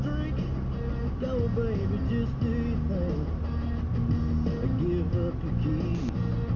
neoscenes: radio scan on the road
AZ, USA, 26 December